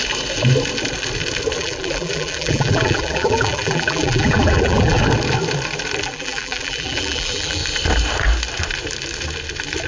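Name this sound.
scuba bubbles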